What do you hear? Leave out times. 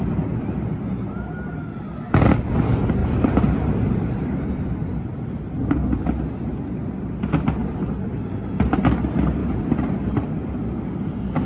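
Fireworks display: a dense, continuous barrage of rumbling shell bursts with many sharp cracks and bangs overlapping.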